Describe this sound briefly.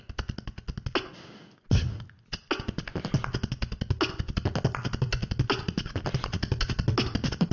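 Solo beatboxing into a handheld microphone over a PA: a continuous rhythmic beat of deep bass sounds and sharp clicking snares and hi-hats, broken by a few brief pauses.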